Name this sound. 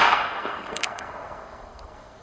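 revolver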